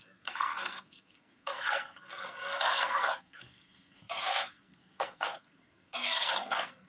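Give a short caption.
A metal spoon stirring grated carrots and milk in an aluminium pot, in irregular bursts of scraping and clinking against the pot.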